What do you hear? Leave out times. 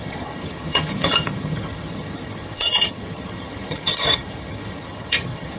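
Metal hand tools and a spanner clicking and clinking irregularly against the brake caliper hardware while its bolts are tightened.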